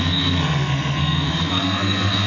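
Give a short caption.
DLE 55cc single-cylinder two-stroke gasoline engine of a large RC aerobatic plane running, turning a 23x8 wooden propeller.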